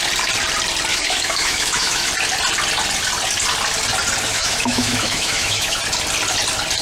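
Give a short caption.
Steady trickle and splash of water running into the caiman tank's water section, as from the tank filter's outflow.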